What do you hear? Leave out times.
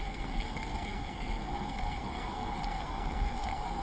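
Bicycle rolling along a gravel trail: a steady low rumble of tyres and ride vibration.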